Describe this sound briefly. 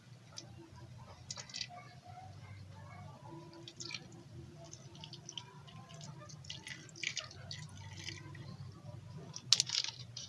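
Hands mixing a marinade in a bowl: liquid poured in, a spoon clicking and scraping against the bowl, and the crinkle of a foil-wrapped seasoning cube being unwrapped, over a steady low hum. Sharp clicks and short rustles come and go throughout.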